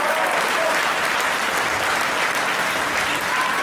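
Concert audience applauding: steady, dense clapping from many hands.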